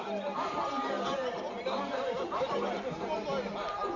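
Several men arguing at once, their voices overlapping.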